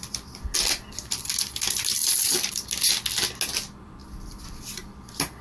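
A foil trading-card booster pack being torn open, a crackly crinkling tear about one and a half to two and a half seconds in, with light clicks of cards being handled before and after.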